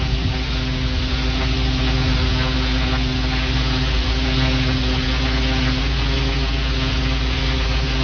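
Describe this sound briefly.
Pressure washer running steadily: a continuous engine drone under the hiss of the high-pressure jet spraying onto block paving.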